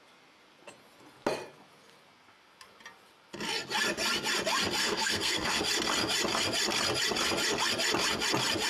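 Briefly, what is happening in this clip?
Hand hacksaw cutting through the metal top of a spark plug held in a vise.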